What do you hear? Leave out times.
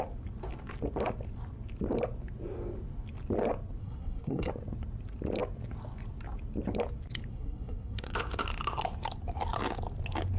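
Close-miked eating mouth sounds.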